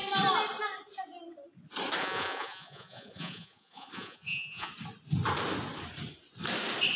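A squash rally: the ball struck by rackets and smacking off the court walls, a string of sharp, echoing hits, with two brief squeaks of shoes on the wooden floor.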